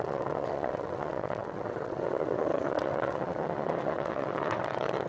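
Atlas V 401 rocket's RD-180 first-stage engine heard from the ground during ascent: a steady rumble with scattered sharp crackles, growing a little louder about halfway through.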